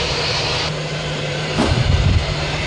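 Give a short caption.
Steady drone of an aircraft engine running.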